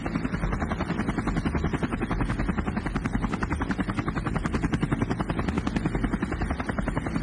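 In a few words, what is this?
helicopter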